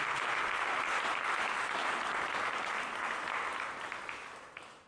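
Audience applauding, many hands clapping, the applause dying away near the end.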